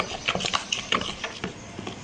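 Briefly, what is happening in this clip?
A hand mixing spice-laden yogurt marinade in a plastic tub.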